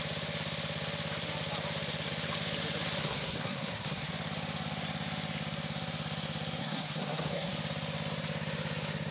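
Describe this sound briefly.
A small engine running steadily with an even low hum.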